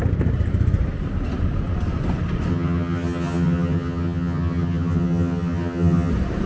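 Street traffic: cars and motorcycles running past, a steady low engine rumble.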